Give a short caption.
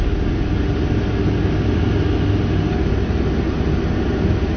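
Kobelco 8-tonne excavator's diesel engine running steadily under load, driving a hydraulic earth auger that bores a pier hole into clay.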